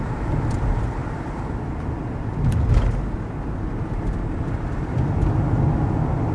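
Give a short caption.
Steady road noise of a car being driven on a city street: tyre and engine noise, strongest in the low end.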